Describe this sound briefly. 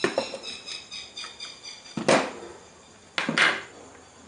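Hand tools and small metal parts knocking and clattering on a wooden bench while the thermal fuse is unscrewed and lifted out of an electric iron.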